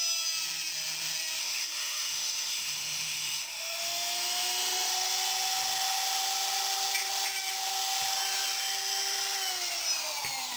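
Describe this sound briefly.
Light handling taps.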